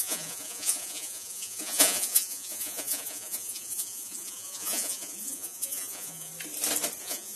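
A metal spatula scraping and clinking against a steel kadai as fried paneer cubes are scooped out of hot oil: a few separate scrapes, the loudest about two seconds in, over a faint steady frying hiss.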